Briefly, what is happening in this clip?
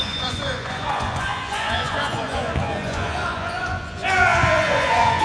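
Basketballs bouncing on a gym's hardwood floor amid the chatter of players and spectators.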